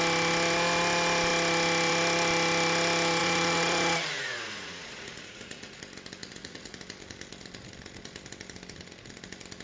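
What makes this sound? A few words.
brush cutter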